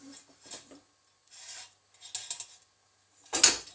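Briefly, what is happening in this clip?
Clatter and knocks of a wire cooling rack, a glass mixing bowl and a board being handled on a cooker top while a microwaved sponge cake is turned out of the bowl onto the rack. The sound comes in short bursts with silent gaps.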